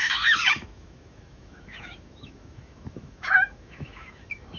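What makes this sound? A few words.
bird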